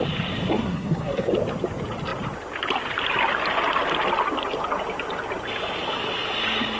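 Scuba diver breathing through a regulator underwater: a hiss of inhaled air, a bubbling exhalation from about two seconds in, and another inhalation hiss about five seconds in.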